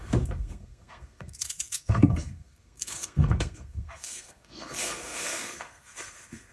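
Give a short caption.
Peeled potatoes being cut up and the pieces dropped into a cooking pot: a run of irregular knocks and thuds, with short scraping sounds in between.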